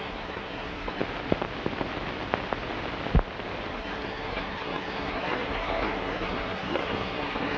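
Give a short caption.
Steady hiss and crackle of an old optical film soundtrack.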